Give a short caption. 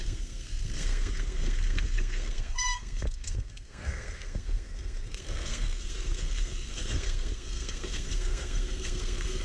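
Single-speed mountain bike (Fetish Cycles Fixation) riding singletrack: a steady low rumble with frequent short rattles and clicks from the bike on rough ground.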